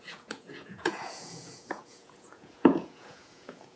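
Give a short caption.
Intermittent scraping strokes and small clicks of a tool worked against calf vellum on a bench, thinning its edge to a taper.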